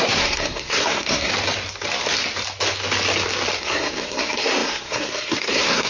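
Pink pineapple-print wrapping crinkling and rustling as it is pulled open by hand to free a folded T-shirt, with two sharper crackles about half a second in.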